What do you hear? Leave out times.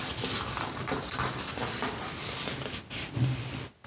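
A sheet of paper being folded by hand, rustling and crinkling in short irregular crackles as the creases are pressed down, with a few brief silent gaps.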